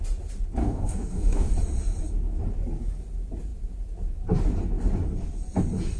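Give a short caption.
Passenger train coach running at speed, heard from inside the carriage: a steady low rumble of wheels on the track with a hiss, and a few sharp knocks and clatters spaced irregularly through it.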